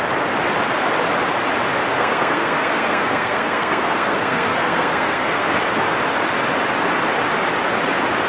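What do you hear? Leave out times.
Fast, shallow river rushing over rocks in rapids: a steady, unbroken noise of running water.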